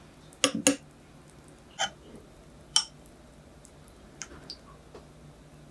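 Metal spoon clinking against a glass tumbler while stirring and scooping jelly cubes in milk: two quick clinks about half a second in, single clinks a little after one and a half and two and a half seconds in, then a few faint taps.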